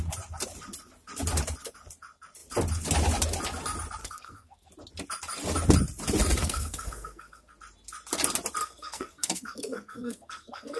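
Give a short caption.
Domestic pigeons cooing in their nest boxes, with repeated bursts of low rumble and rustling.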